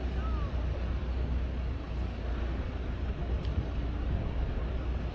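Outdoor city street ambience: a steady low rumble of traffic.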